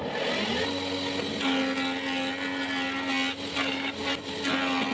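Homemade wood-profiling spindle machine, a 1 HP electric motor driving the cutter shaft through a V-belt, just switched on. Its hum rises and levels off about a second in, then runs steadily with a dense whirr and a few short knocks in the middle.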